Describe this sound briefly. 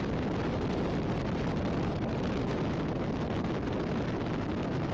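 Motorboat running at speed: a loud, steady rush of wind on the microphone over the boat's engine and hull noise.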